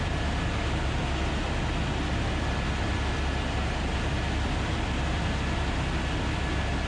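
Airbus AS350 Écureuil helicopter in flight: the rotor and turbine make a steady, loud drone with a thin high whine held at one pitch.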